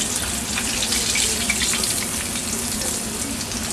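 Chicken strips frying in a pot of hot oil, a steady sizzling hiss.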